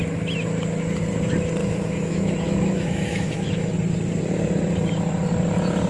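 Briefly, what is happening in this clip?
A steady engine drone at an even pitch, with a few light clicks and rustles on top.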